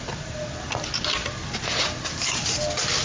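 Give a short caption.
Paper cards and a small card envelope handled by hand.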